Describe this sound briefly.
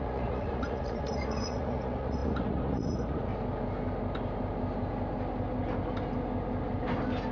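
KiwiRail DC class diesel-electric locomotive running steadily while shunting wagons.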